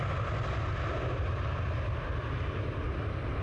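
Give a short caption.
Jet airliner engines running loud.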